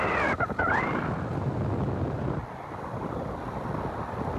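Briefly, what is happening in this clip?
A motor scooter being ridden, with wind rushing over the microphone.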